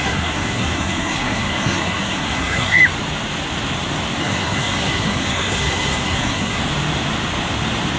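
Ocean surf breaking on a sandy beach: a steady wash of waves. About three seconds in, one short high chirp stands out above it.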